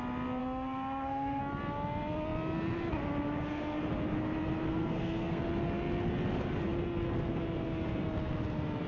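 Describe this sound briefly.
Inline-four engine of a litre-class sport bike pulling on the move.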